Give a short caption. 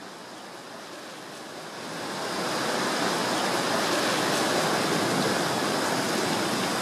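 Surf breaking on a rocky shore.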